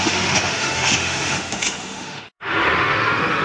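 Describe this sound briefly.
Sonalika DI 42 RX tractor's diesel engine running under heavy load as it tries to pull a loaded trolley out of the mud where it is stuck.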